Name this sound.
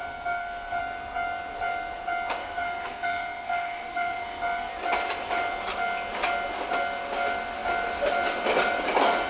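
crossing bell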